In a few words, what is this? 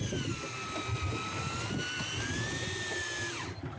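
fishing reel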